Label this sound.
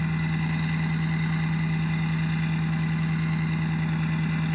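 diesel engine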